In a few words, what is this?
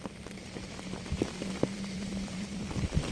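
rain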